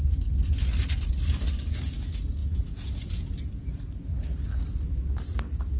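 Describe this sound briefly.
Leaves and thin branches rustling and crackling as a young monkey climbs and pulls at them.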